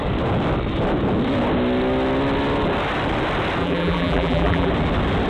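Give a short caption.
KTM 125 EXC two-stroke single-cylinder engine running under load as the bike is ridden.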